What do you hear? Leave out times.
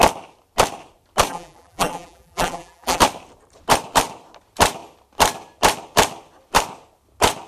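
Open-division 9mm major race pistol with a red-dot sight fired rapidly, close to the microphone.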